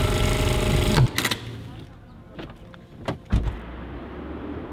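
Electric sewing machine running with a whine that rises slightly, then stopping abruptly about a second in. After it come a few short clicks and a low steady hum.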